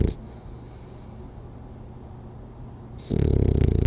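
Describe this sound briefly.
French Bulldog snoring in its sleep.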